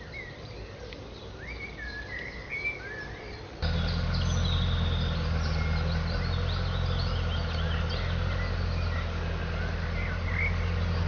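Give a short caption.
Birds singing and calling around a lake.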